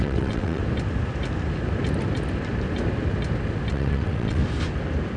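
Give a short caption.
Motorcycle riding steadily at speed: wind rushing over the microphone with engine and road noise.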